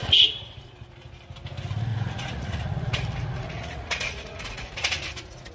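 A motorcycle engine's low rumble swells and fades away. A few sharp clicks and knocks follow near the end.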